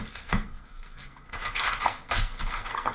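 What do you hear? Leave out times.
A cardboard hockey card box being opened and emptied by hand: foil-wrapped card packs slid out and set down in stacks on the counter, an irregular run of light taps, clicks and rustles.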